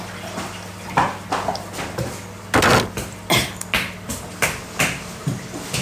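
A knife cutting around the rind of a green star apple and hands working and pulling the fruit apart: a run of short sharp clicks and taps, the loudest about three seconds in, over a low steady hum.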